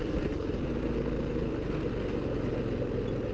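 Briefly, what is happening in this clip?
Mini bike engine running steadily while the bike is ridden, heard close up from the bike.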